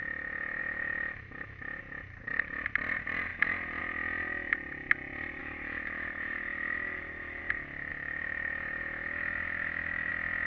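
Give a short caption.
Honda 400EX quad's single-cylinder four-stroke engine running under throttle.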